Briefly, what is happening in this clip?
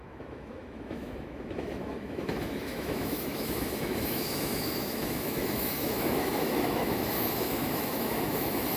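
Moscow Metro trains running past on open surface track.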